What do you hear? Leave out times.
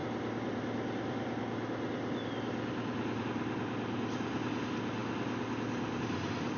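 Steady drone of a fire engine's motor and pump running while it supplies charged hose lines.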